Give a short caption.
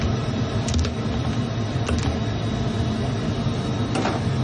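A cleaver chopping mud crabs on a chopping board.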